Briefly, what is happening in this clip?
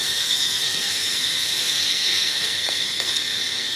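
Steady, high-pitched insect chorus buzzing continuously in dry woodland.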